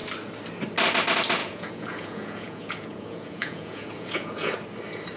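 Eating and drinking sounds at a table: a short crackling burst about a second in, then a few faint clicks and soft chewing and mouth sounds.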